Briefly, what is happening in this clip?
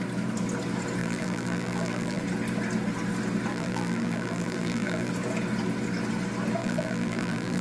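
Reef aquarium water circulating steadily, with a trickle of falling water over a low, steady pump hum.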